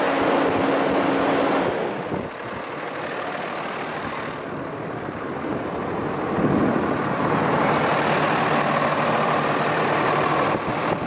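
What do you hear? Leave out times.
Diesel engine of a 2009 Freightliner M2 truck idling, heard up close at the open engine bay.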